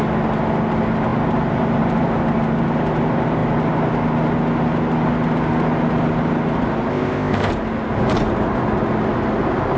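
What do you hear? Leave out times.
Mercedes-Benz W126 300 SDL's 3.0-litre six-cylinder turbodiesel cruising at Autobahn speed, heard from inside the cabin as a steady engine drone mixed with wind and tyre noise. A few brief clicks come late on.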